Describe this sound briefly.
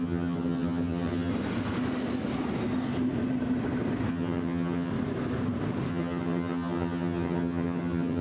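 Double-stack intermodal freight train's well cars rolling past at close range: a steady, loud noise of steel wheels running on the rails, with a constant low hum underneath.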